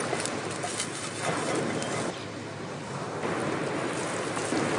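Sea waves washing onto a sandy beach: a steady rushing noise with small crackles, thinning out for about a second in the middle.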